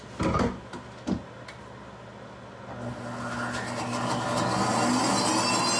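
Two knocks as the blender jar is set on its base, then a countertop blender's motor starts about three seconds in and builds to a steady high whir, blending a thick pancake batter.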